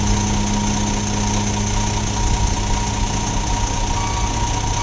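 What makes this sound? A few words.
truck engine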